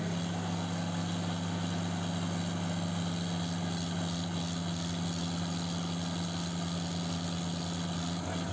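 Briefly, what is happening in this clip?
Mahindra 575 and New Holland 3630 diesel tractor engines running hard under load in a tractor tug-of-war.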